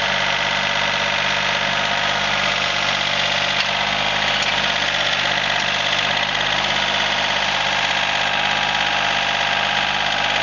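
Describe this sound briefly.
John Deere 4300 compact tractor's three-cylinder diesel engine running steadily at a constant speed.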